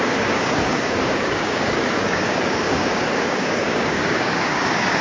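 Waterfall rushing: a steady, even wash of white-water noise with no breaks.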